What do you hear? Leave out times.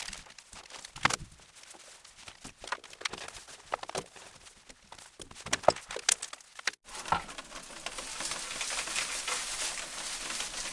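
Small knocks, clicks and crinkling of things being handled in a camper van's kitchen.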